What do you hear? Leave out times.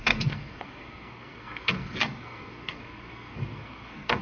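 Scattered sharp clicks and ticks, about eight in all, from hands working fishing line and a reel while restringing a fishing rod.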